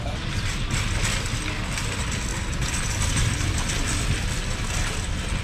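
Metal shopping cart rattling steadily as it is pushed along, its wheels rolling over a concrete sidewalk.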